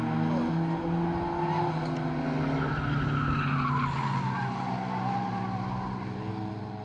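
Several oval-track stock cars running together, their engines overlapping, with a falling whine about three to four seconds in; the sound fades out at the end.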